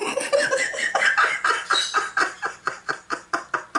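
A woman laughing loudly in a long run of quick, even bursts, about five a second.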